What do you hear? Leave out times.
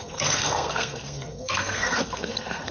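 Chicken curry bubbling in a kadai, with repeated sharp clicks and scrapes as a metal spatula stirs it against the pan.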